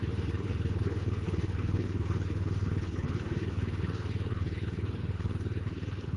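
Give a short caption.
13.5 horsepower Briggs & Stratton engine of a mini skid steer loader running steadily as the loader drives about, its pitch shifting only slightly.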